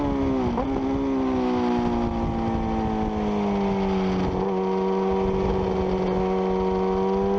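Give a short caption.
Motorcycle engine heard onboard at track speed: the revs climb through the gears with short dips at each upshift, fall in steps as it downshifts under braking, hold low through a slow stretch.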